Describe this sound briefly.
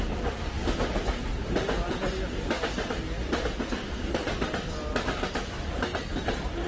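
Container freight train rolling past at close range, a long steady rumble with the wheels clicking over and over on the rails.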